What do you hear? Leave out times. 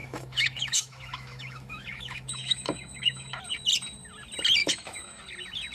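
Budgerigars chattering and chirping, with frequent sharp clicks of beaks pecking at seed in a plastic dish.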